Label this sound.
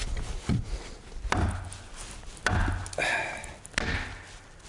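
mallet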